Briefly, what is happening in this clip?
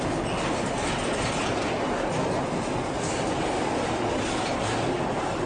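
Freight train of container flatcars rolling past close by, wheels clicking steadily over the rail joints.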